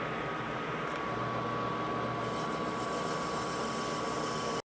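Metal lathe running with a parting tool cutting into bronze rod stock: a steady machine noise with a low hum and a steady high whine from the cut. It stops abruptly shortly before the end.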